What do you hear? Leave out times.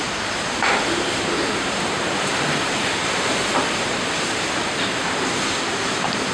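Steady hiss of background room noise, with a few faint knocks.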